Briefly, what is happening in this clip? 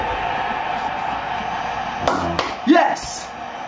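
Steady crowd noise from a televised hockey shootout in an arena.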